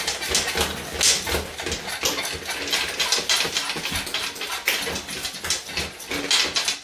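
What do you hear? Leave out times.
Husqvarna chainsaw shaken by hand to flush its fuel tank.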